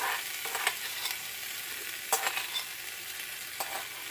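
Herb pancakes sizzling steadily in the pan, with a metal spoon clinking and scraping in a stoneware bowl four times.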